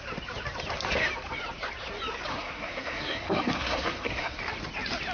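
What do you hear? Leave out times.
A large flock of local desi chickens, hens and roosters, clucking together in a continuous mass of chatter, with a few sharper single sounds standing out.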